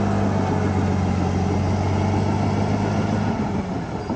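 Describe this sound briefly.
CAT D7R crawler dozer's diesel engine working under load while pushing brush.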